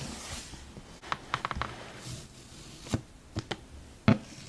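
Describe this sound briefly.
Close-miked handling of a cardboard shoe box with a ribbon: scattered light taps and clicks.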